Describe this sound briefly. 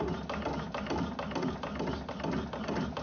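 Hand-operated bat-rolling machine working.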